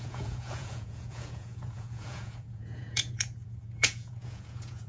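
A few short, sharp metallic clicks of hand tools and Torx screws, from taking the screws out of a macerator pump's cover, over a steady low hum. The clicks come about three seconds in and again near four seconds.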